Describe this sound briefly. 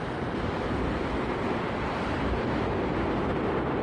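Steady rushing noise of a wind-driven forest fire, with no separate crackles or pops.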